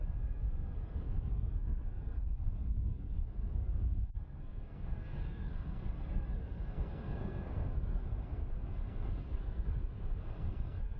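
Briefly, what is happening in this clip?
Jet engines running steadily at taxi power, a heavy low rumble throughout.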